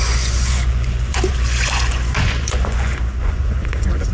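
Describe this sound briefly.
Lure being retrieved through shallow water: light sloshing and splashing with a few sharp clicks, over a steady low rumble.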